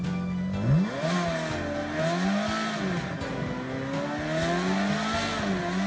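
Ferrari V8 sports car standing still and being revved. About half a second in, the engine note climbs sharply from idle, then rises and falls about four times with repeated throttle blips.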